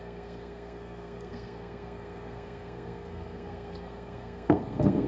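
Steady room hum with a constant low tone, like an electric fan or appliance running. About four and a half seconds in, a brief louder sound comes twice in quick succession.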